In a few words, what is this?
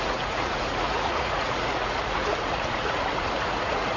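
river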